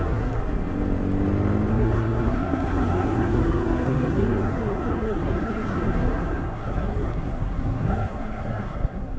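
Yamaha R15's single-cylinder engine on the move, its pitch climbing steadily for several seconds as the bike accelerates, then easing off about three-quarters of the way through. Wind rushes over the rider's microphone throughout.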